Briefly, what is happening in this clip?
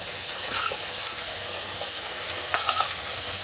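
Besan-battered cabbage fritters deep-frying in hot oil in a steel kadai: a steady sizzle with scattered crackles and pops.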